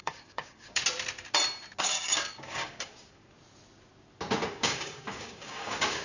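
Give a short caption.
A kitchen knife cutting through halloumi and knocking on a plastic cutting board, a run of short sharp knocks and scrapes.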